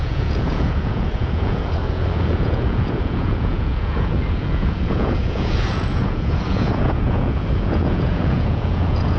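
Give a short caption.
Motorcycle on the move: steady engine noise and wind on the camera's microphone.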